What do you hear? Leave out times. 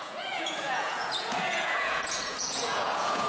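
Gym sound of a youth basketball game: a basketball dribbling and bouncing on the hardwood floor, sneakers squeaking, and players and spectators calling out, all echoing in the large hall.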